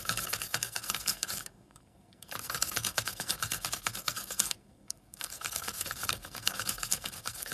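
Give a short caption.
Small stiff-bristled brush scrubbing the shaft inside a Sony Walkman WM-FX483 cassette mechanism, cleaning it during repair. It comes in about six bouts of quick scratchy strokes separated by short pauses.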